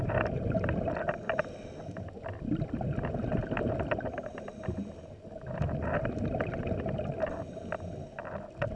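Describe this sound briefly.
Scuba diver breathing through a regulator underwater.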